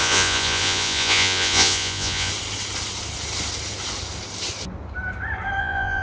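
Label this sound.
rooster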